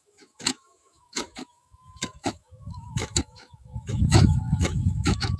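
Long-handled hoes striking and scraping soil between potato plants: sharp, uneven strikes, about one to three a second from two workers, with a low rumble through the middle to late part.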